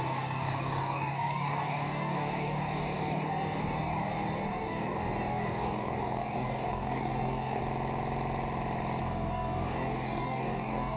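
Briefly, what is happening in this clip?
A 1976 ski boat's engine runs at low speed under wind and water rush.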